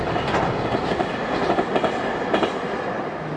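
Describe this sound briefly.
Freight train of container wagons rolling across a railway bridge, its wheels clattering steadily over the rail joints.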